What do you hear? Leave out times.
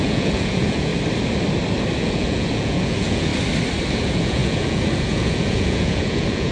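Steady rushing rumble of a freight train of empty boxcars rolling past.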